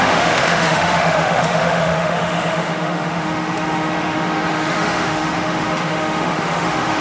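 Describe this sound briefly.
1936 Chevrolet pickup's transplanted 2.5L four-cylinder engine running steadily under way, with road and wind noise as heard from the cab.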